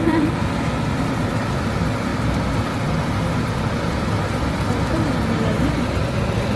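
Steady low rumble of kitchen background noise while a pan of gravy sits on a lit gas burner, with a faint voice briefly near the start and again later. The sound cuts off suddenly just before the end.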